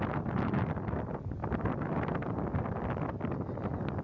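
Strong wind buffeting the microphone in a steady, loud rumble.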